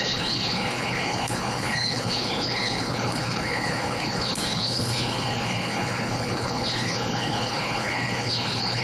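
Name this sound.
cards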